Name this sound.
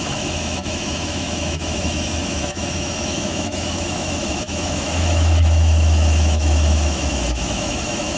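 blow torch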